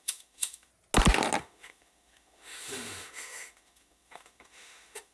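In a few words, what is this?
clicks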